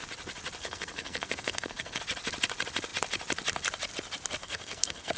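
Steaks sizzling over a campfire, with the fire crackling: a dense, irregular run of sharp ticks and pops.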